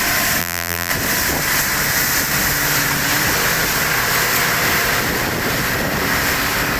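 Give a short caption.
Twin 85 hp outboard motors running steadily with the boat under way at speed, with wind buffeting the microphone and water rushing in the wake.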